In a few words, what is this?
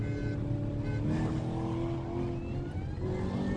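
car engine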